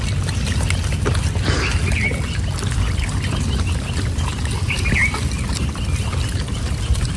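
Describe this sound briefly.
Steady low outdoor rumble.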